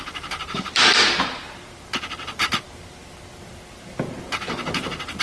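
Hand-work noises at the ATV: a sharp scraping rasp about half a second in that fades out, then a few light clicks and soft scratchy rustling.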